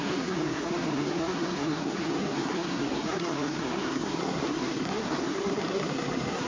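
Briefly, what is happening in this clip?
Hama's giant wooden noria waterwheels turning: a steady low drone from the wooden wheel and its axle bearings over rushing water.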